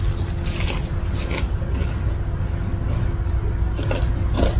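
Close-miked chewing of a mouthful of nasi lemak rice eaten by hand, with a few sharp wet mouth clicks. A low steady hum runs underneath.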